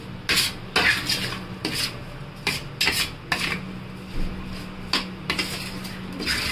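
Steel spoon clinking and scraping against a stainless steel plate while stirring mango pieces into an oily spice mix, in irregular knocks and scrapes.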